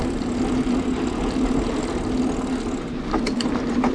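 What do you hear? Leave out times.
A bicycle rolling along a dirt road, its tyres giving a steady hum over the rough surface, with frequent small clicks and rattles from the bike and the ground.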